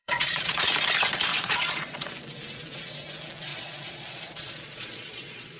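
Glass shattering: a sudden burst of tinkling, crackling clicks for about two seconds, thinning into a faint steady crackle that slowly fades.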